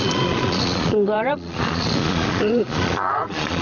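Three brief bursts of a voice over a steady hiss of outdoor traffic noise.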